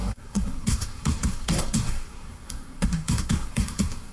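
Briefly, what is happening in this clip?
Typing on a computer keyboard.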